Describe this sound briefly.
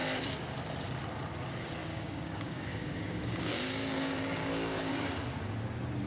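Mud-bog truck engines running hard at high revs through a mud pit.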